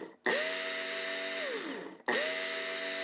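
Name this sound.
knife sharpener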